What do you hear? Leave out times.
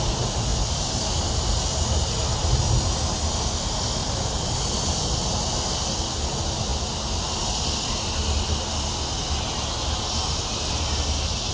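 A steady chorus of summer insects, an even high hiss, over a low rumble.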